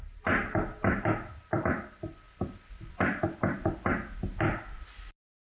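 Samsung Galaxy S22 Ultra lying face up on a wooden table, rocking on its protruding rear camera bump and knocking against the wood each time its screen is tapped. A quick run of hard knocks comes in two groups, then cuts off suddenly about four and a half seconds in.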